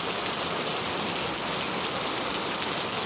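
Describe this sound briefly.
Gentle rain falling steadily: an even hiss with a fine patter of drops.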